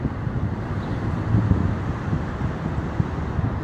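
Steady low rumble of outdoor background noise, a pause with no speech.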